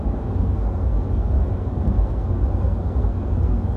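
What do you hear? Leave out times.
Steady road noise of a car driving on a wet highway, heard from inside the car: a constant low rumble of tyres and engine with a hiss from the wet road surface.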